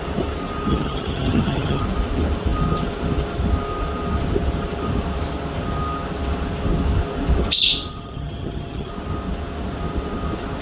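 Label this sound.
parrot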